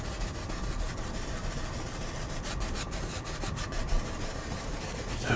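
Paintbrush scrubbing oil paint into canvas, a soft, steady rubbing as red is blended into the wet yellow of the sky.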